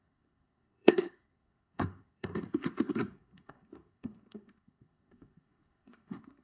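Plastic parts of a coffee maker being handled and its hinged top swung open: a sharp knock about a second in, a quick run of clatters and clicks a second later, then a few lighter taps.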